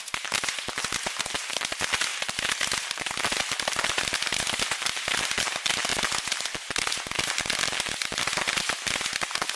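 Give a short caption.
A mass of bottle rockets launching and popping in rapid succession.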